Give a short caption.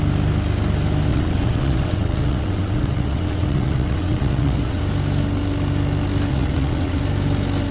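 Yanmar FX215 compact diesel tractor running under load while driving a PTO flail mower that shreds dry maize stalks: a steady engine and rotor drone.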